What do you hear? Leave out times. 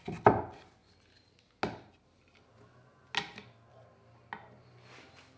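Spalted beech pieces and a lamp cable with its plug and brass lamp holder being set down and handled on a wooden workbench: a handful of separate knocks and clatters.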